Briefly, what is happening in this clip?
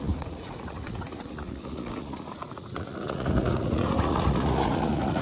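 Road noise heard from inside a moving car on a highway.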